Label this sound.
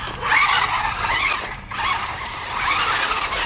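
RC car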